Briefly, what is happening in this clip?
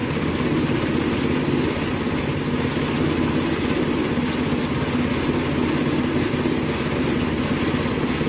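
Motorized sugarcane juice press running steadily while sugarcane stalks are fed by hand through its steel rollers and crushed.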